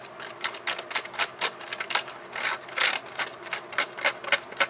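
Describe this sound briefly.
A small plastic utensil stirring a powder-and-water candy mix in a plastic tray compartment, clicking and scraping against the plastic in quick, uneven taps.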